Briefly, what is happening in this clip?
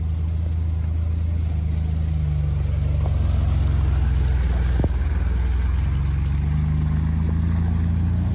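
Off-road vehicle's engine running loud and close, its pitch rising and falling as it is revved.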